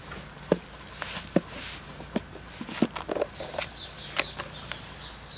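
A clip-lock plastic food container being handled: a series of sharp plastic clicks and knocks as its latches are undone, the lid comes off and the tub of dry cat food is set on the ground.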